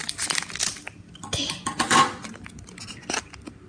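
Foil wrapper of a Pokémon TCG booster pack crinkling and tearing in short, uneven crackles as it is worked open by hand; the pack is hard to open.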